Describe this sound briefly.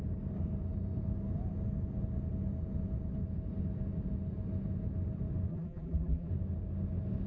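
Passenger-cabin noise of an Embraer ERJ-145 regional jet on approach: a steady din of its rear-mounted Rolls-Royce AE 3007 turbofans and rushing air, with a steady engine hum.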